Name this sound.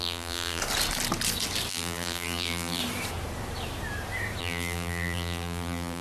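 bird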